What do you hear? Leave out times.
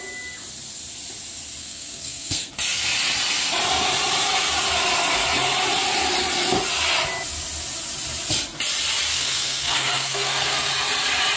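CNC plasma cutter cutting quarter-inch steel plate: a steady loud hiss of the arc and air, broken off briefly a few times early on.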